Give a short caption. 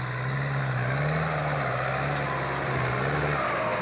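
Turbocharged engine of a caged trail Jeep running under load, its speed rising and falling several times, with a faint high turbo whistle gliding up and down above it.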